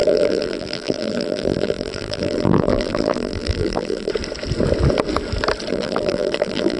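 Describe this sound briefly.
Muffled underwater water noise picked up by a camera held below the surface: a continuous gurgling wash with several dull thumps.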